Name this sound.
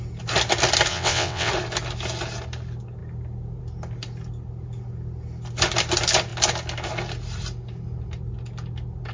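plastic bag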